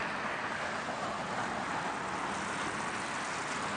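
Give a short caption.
Steady road traffic on a wide multi-lane city road, cars and trucks driving past.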